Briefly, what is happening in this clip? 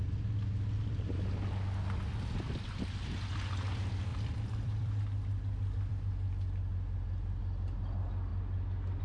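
Loaded pickup truck's engine running steadily at low speed as it creeps through a dirt scrap yard, with scattered knocks and rattles from the scrap metal in the bed.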